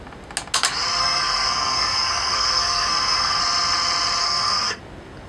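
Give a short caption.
Lomo Instant Wide instant camera.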